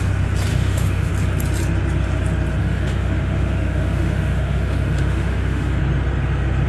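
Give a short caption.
Rice-milling machinery running with a steady low drone and a few sharp clicks scattered through it.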